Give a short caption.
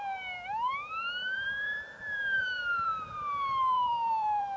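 Fire truck siren wailing on a Scania G440 fire tanker.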